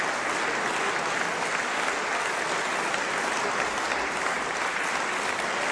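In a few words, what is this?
audience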